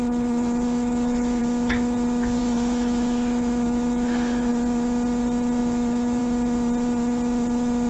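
Steady electrical hum with one even pitch and its overtones, from the powered toy train layout, with faint scattered light clicks from the trains running on the tinplate track.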